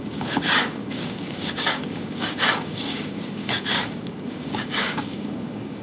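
Kitchen knife chopping fresh basil leaves on a bamboo cutting board: quiet, irregular cuts, about one or two a second.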